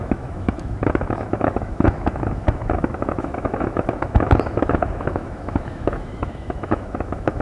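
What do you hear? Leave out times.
Fireworks display.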